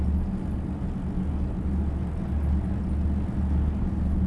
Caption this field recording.
Enregistrement en roulant dans la galerie du tunnel du Chat destinée aux cyclistes et piétons, un léger faux plat montant suivi d'un faux plat descendant, vent dans le dos. Un endroit dont on apprécie la fraîcheur en cette période de chaleur. Bruit de fond de la ventilation .